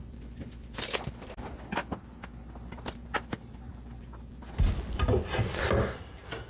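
Scattered light clicks and taps as a tape measure and tools are handled, then, about four and a half seconds in, a louder run of wooden knocks and rubbing as an engineered hickory stair nosing is set and pushed into place on the tread.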